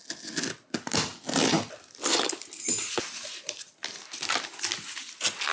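Clear plastic stretch wrap and tape on a cardboard box being sliced and torn open, then the cardboard flaps pulled back, in a run of irregular scratchy rustles with short pauses.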